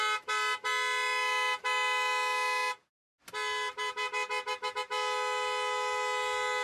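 Car horn, two notes sounding together, pressed from the steering wheel: a few blasts including a long one, a pause, a rapid run of about eight short toots, then a long blast of nearly two seconds.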